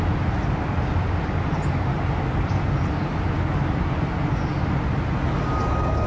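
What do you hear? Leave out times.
Outdoor city ambience: a steady low rumble of distant engines.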